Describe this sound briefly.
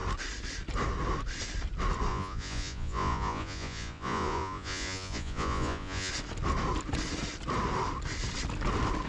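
Mountain bike ridden fast down a rough, loose dirt trail.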